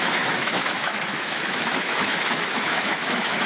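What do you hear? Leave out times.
Heavy rain mixed with hail pelting down in a steady, dense downpour.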